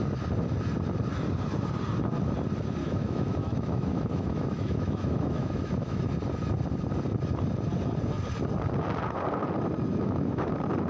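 Steady rush of wind and road noise on a moving motorbike, with a thin steady whine running under it.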